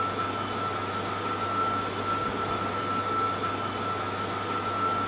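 Steady rushing of wind and sea with the hum of ship machinery, recorded aboard a warship under way, with a constant high-pitched whine over it.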